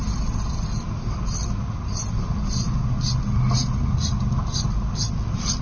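Crown of a Victorinox automatic chronograph with a Valjoux 7750-based movement being hand-wound. The winding ratchet gives faint, regular raspy clicks about twice a second as the mainspring is wound.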